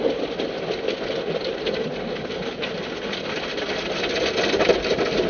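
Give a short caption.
Automatic car wash equipment working over the car, heard muffled through the body from inside the cabin: a dense rumbling, fluttering wash of water and scrubbing against the car.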